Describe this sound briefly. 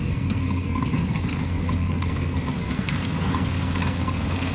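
Farm machinery engines running steadily, a constant low hum: a rice combine harvester at work in the field and a small tractor idling nearby.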